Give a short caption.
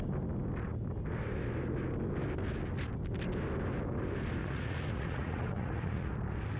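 Small youth racing quad's engine running steadily under load, buried in heavy rushing noise typical of wind on the microphone, with scattered knocks and rattles.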